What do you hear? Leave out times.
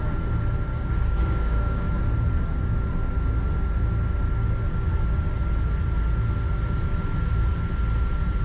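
Cabin noise of a Boeing 777-200ER taxiing: a steady low rumble from its Rolls-Royce Trent engines at idle and the airframe rolling, with a steady whine running through it.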